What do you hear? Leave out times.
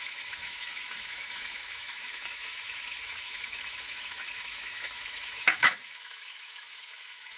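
Pieces of pork tenderloin frying in hot oil in a pot, a steady sizzle throughout.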